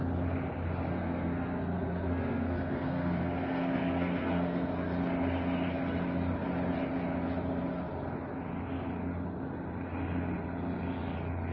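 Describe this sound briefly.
Diesel passenger train heard from inside a carriage as it pulls away from a station.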